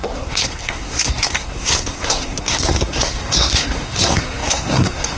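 Close-up chewing and biting of crisp raw vegetables such as lettuce: many quick, irregular crunches.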